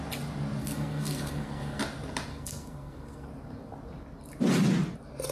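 Close-up eating sounds: a few light clicks of a metal spoon against the plastic noodle cup and food container, then a loud slurp from a spoonful of cup-noodle soup about four and a half seconds in, followed by a shorter, softer one.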